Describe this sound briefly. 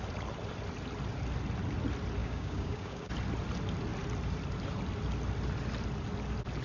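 Steady low rumble of a small boat's motor under way, with water washing against the hull.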